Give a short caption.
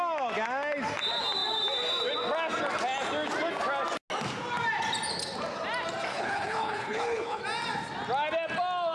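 Basketball game on a hardwood gym floor: sneakers squeaking, the ball bouncing and voices from players and spectators in an echoing hall.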